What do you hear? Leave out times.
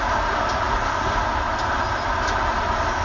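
Road traffic: a motor vehicle engine running steadily.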